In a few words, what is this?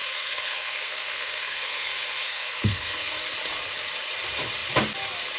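frying food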